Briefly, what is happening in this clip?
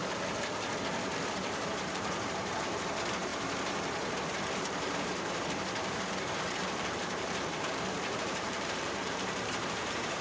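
Sonalika DI-734 tractor's diesel engine running under load with the steady mechanical noise of its mounted wheat reaper cutting standing wheat.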